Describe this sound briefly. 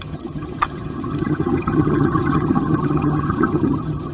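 Scuba diver breathing through a regulator underwater.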